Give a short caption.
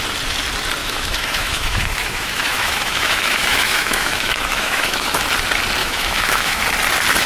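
Steady crackling hiss of dry reeds and grass rustling in the wind, with a few faint clicks.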